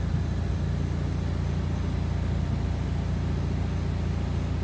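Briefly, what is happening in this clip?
A steady low hum.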